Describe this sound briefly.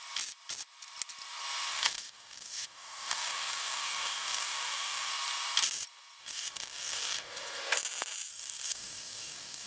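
A run of short edited clips of steel-fabrication shop sounds.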